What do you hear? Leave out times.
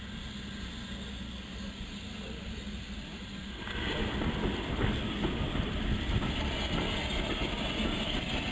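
Steam locomotive letting off steam.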